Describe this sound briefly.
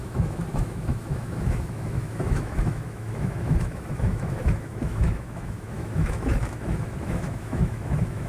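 Motorboat running fast over choppy water: a dense, low rumble of engine and rushing water, with uneven surges as the hull rides over the waves.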